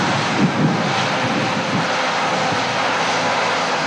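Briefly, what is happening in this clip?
John Deere 8820 combine harvesting: a loud, steady drone of its diesel engine and threshing machinery.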